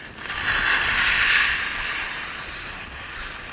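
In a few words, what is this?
skis on snow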